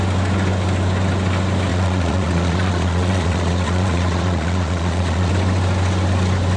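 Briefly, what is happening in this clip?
Kubota DC-60 combine harvester's diesel engine running steadily while the machine cuts and threshes lodged rice, a constant low hum under an even mechanical rush.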